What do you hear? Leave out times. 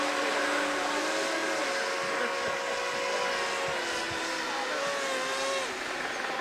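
Motors of radio-controlled model boats whining at several steady pitches that glide up and down as the throttle changes.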